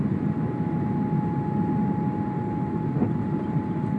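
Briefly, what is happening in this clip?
Boeing 787 cabin noise at takeoff and initial climb: the jet engines at takeoff thrust and rushing air, heard from a window seat over the wing, with a steady high hum running through it. The noise eases slowly as the airliner climbs.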